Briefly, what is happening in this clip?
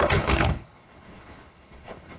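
Handling sounds in a small room.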